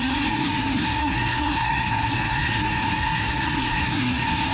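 Brushless motors and ducted propellers of a Geprc Cinelog35 cinewhoop whining at a steady cruise, recorded by the onboard GoPro. The pitch wavers slightly up and down with small throttle changes.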